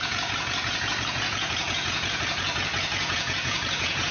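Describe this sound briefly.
Ford FE big-block V8 of a 1973 Ford F350 idling steadily through open headers with no exhaust behind them, as the truck creeps forward in low gear.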